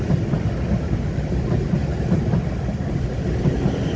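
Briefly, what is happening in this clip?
Passenger train running on the track, with a steady rumble of wheels on rail.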